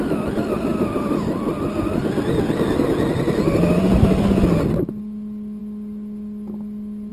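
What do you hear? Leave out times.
A 1:10 scale RC car's motor and drivetrain whining close to the onboard camera as it drives over grass, with a pitch that rises and falls with the throttle over tyre and rattle noise.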